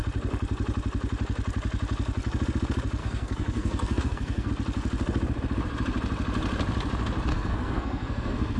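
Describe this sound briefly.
Single-cylinder four-stroke dirt bike engine on a trail ride.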